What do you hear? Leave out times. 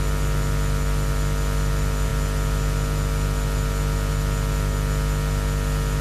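Steady, low-level electrical mains hum with many overtones over a faint hiss.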